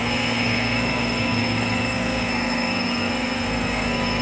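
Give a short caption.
1800 psi, 2 gpm Caterpillar-branded Active pressure washer with its five-piston CAT pump running steadily while a foam cannon sprays: a steady hum under the hiss of the spray, which swells briefly several times.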